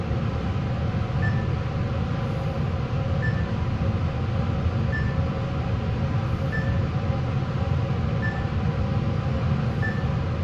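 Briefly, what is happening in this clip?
Mitsubishi traction elevator car travelling down with a steady low ride noise.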